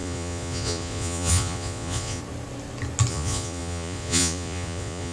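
Typing on a computer keyboard: a few scattered keystrokes, with one sharper click about four seconds in, over a low steady hum.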